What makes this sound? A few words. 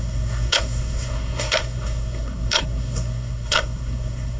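clock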